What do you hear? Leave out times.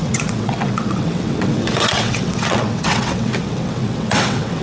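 Eggs being cracked and handled over a bowl.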